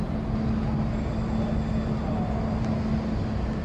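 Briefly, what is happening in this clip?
Steady low rumble with a constant hum from the car ferry Tokiwa Maru's engines as the ship pulls away from its berth.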